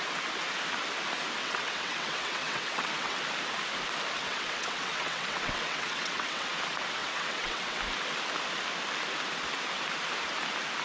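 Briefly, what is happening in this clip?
Steady rain falling on a slow river's surface: an even hiss with scattered sharp drop ticks.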